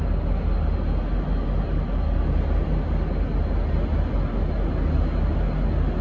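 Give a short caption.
V/Line N class diesel-electric locomotive (N451).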